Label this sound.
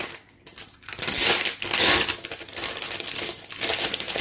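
plastic packaging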